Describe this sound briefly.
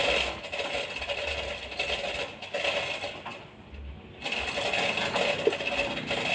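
Bandsaw sawmill running.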